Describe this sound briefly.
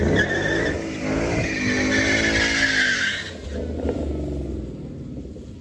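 Ford Mustang doing a burnout.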